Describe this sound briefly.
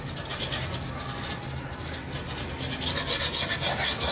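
A cloth pad rubbing back and forth along the edge of an MDF speaker-grille frame, spreading glue.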